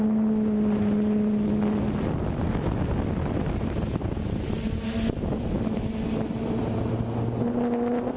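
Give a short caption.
DJI F550 hexacopter's six electric motors and propellers whining in fast flight, their pitch sliding up and down as the throttle changes, over a steady rush of wind across the onboard camera's microphone.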